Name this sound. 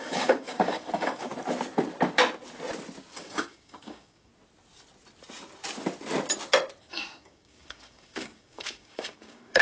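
metal objects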